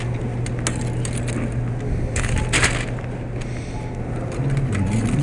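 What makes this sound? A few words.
rustling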